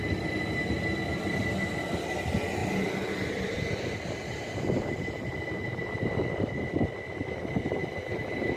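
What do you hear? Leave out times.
Southern Class 377 Electrostar electric multiple unit rolling past, a steady rumble with a high whine.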